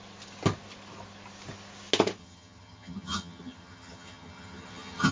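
Sharp knocks of hand tools being handled on a workbench as a flux pen is put down and a soldering iron taken up: three clear knocks, about half a second in, in the middle and near the end, with a softer one between them, over a steady low hum.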